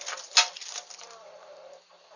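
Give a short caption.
A small cardboard box of curtain hooks and paper receipts handled at a desk: the box flap opened by hand and paper rustled and smoothed flat, in three bursts of crinkling and scraping.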